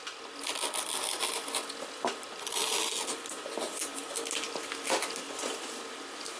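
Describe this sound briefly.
Clear plastic tape rustling and crinkling as it is handled and peeled off a board, with small clicks.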